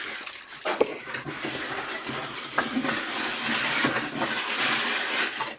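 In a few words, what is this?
plastic bag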